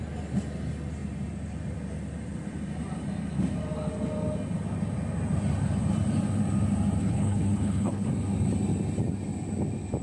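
Indian Railways diesel-electric multiple unit (DEMU) train passing on the adjacent track, heard close by as a steady rail rumble with wheel clatter. It grows loudest as its diesel power car goes by, about five and a half to eight and a half seconds in.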